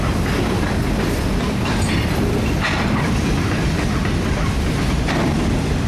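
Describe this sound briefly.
Freight train cars rolling past: a steady rumble of steel wheels on the rails, with irregular clicks and clanks as the wheels cross rail joints.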